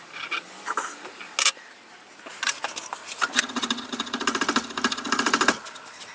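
A small metal tool scraping and filing in quick short strokes inside the slot of a wooden knife-handle block clamped in a vise, clearing the channel for a hidden tang. A few light taps come first, then a dense run of strokes about halfway through that lasts about two seconds.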